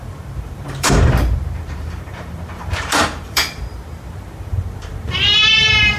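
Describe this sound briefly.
A wooden door is pulled shut with a loud thud.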